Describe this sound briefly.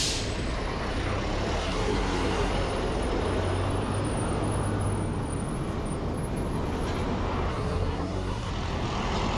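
Steady wind and road noise on a GoPro's microphone during a bicycle ride among traffic.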